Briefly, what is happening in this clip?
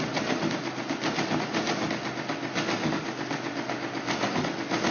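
Friden Model S10 electromechanical calculator: a series of separate clicks as number keys and controls are pressed.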